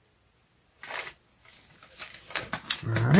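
Freezer paper crinkling and rustling as it is lifted off wet acrylic paint after a swipe, starting about a second in with a run of small crackles and clicks.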